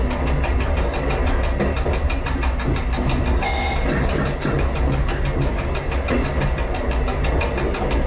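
Diesel train running along the track: a steady engine drone mixed with wheel-on-rail rumble and clatter. A brief high-pitched tone sounds about three and a half seconds in.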